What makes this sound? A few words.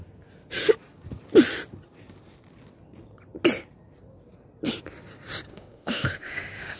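human voice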